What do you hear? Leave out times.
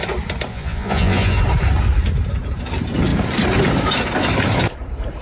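Cartwright 40 sailboat under sail: steady rush of wind and water with scattered clicks and creaks from the boat's gear.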